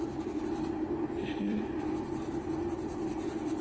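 Colored pencil scratching lightly across drawing paper as a dog's fur is shaded in, over a steady low hum. A brief louder sound comes about one and a half seconds in.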